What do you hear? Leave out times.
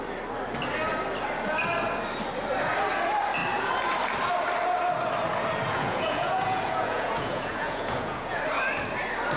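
Live high school basketball play on a hardwood court: the ball bouncing, sneakers squeaking in short high chirps, and players and spectators calling out, all echoing in the large gym.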